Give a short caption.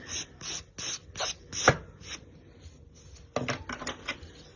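Hand nail file rasping in short repeated strokes across long hard gel nails on a training hand.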